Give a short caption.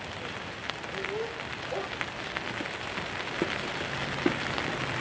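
Light rain pattering on a tent canopy, a steady hiss dotted with scattered drop ticks that grows gradually heavier and louder.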